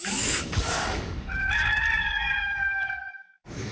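A whooshing hit with a low boom, then a rooster crowing for about two seconds over a low rumble. It fades out just before the end.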